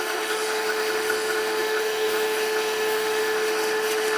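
A steady, even machine hum on one constant tone, with faint rubbing and rustling as a cloth wipes a small engine part.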